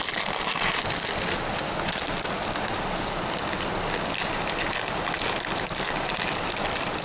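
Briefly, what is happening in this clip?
Thin plastic wrappers crinkling as individually wrapped processed cheese slices are peeled open, in irregular bursts of crackling, over a steady background hiss.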